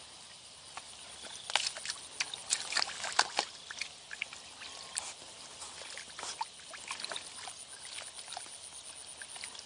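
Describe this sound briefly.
Hands groping and sloshing through shallow muddy water while feeling in the mud for fish: irregular squelches and splashes.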